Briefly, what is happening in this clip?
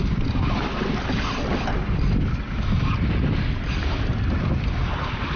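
Wind buffeting the microphone over the wash of the sea around a small boat.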